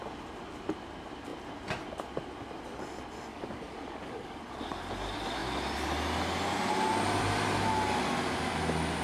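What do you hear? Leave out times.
Class 150 Sprinter diesel multiple unit idling.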